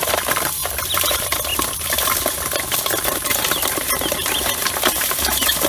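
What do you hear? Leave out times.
A crowd of ducklings peeping nonstop, many short high chirps overlapping, with their feet scuffling in a metal basin.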